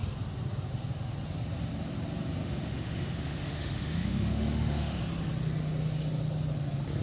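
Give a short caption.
A motor engine running.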